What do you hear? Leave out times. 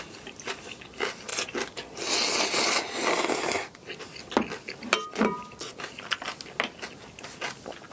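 A person eating clam kalguksu (knife-cut noodle soup).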